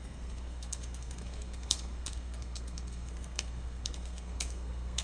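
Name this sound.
keyboard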